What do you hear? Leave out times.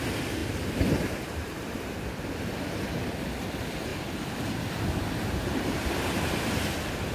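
Small sea waves breaking and washing up over a concrete slipway.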